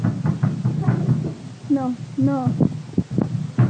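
Light, irregular knocks from a toddler's feet stamping on a glass tabletop as she dances, about three or four a second, with two short, slightly falling vocal sounds from the child in the middle.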